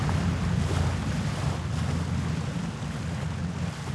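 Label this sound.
noise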